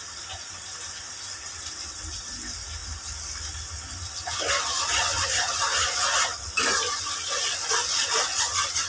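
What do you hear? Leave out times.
Tomato and roasted-onion paste sizzling in oil in a frying pan, with a spatula scraping and knocking against the pan now and then.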